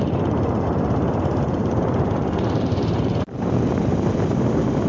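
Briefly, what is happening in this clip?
Motorcycle riding at speed.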